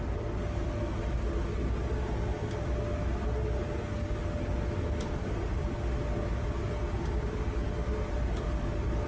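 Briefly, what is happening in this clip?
Passenger train running at speed, heard from inside the carriage: a steady low rumble of wheels on the rails with a faint steady hum and a few light clicks.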